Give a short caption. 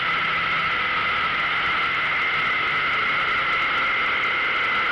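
Yamaha XJR air-cooled inline-four motorcycle engine under way, heard from the bike itself, with its note climbing a couple of times and dropping in steps as gears change. Steady wind and road rush lie over it.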